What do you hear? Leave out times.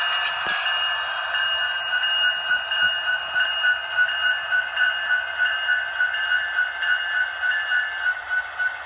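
DCC sound decoder in a Walthers HO scale SD70ACe model locomotive playing diesel locomotive sounds through its small onboard speaker as the model runs.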